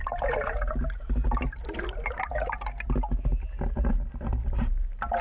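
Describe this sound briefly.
Sea water sloshing and gurgling around an underwater camera held just below the surface, with a steady deep rumble and many scattered clicks and pops.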